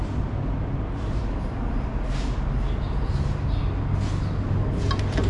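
Outdoor background noise: a steady low rumble with faint passing hiss, and a few sharp clicks about four and a half seconds in.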